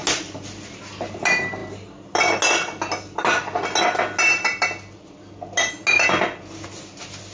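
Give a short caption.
Kitchenware clattering and clinking: metal utensils and dishes knocking against pots and plates in quick uneven runs, with short ringing tones after some strikes.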